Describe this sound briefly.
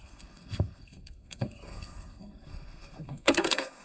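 Handling noise as a caught peacock bass is unhooked on a boat deck: scattered clicks and knocks.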